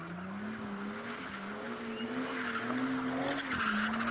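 BMW E30 coupe drifting in circles, its engine held high in the revs with the note wavering up and down as the throttle is worked. The rear tyres squeal in a warbling screech over it.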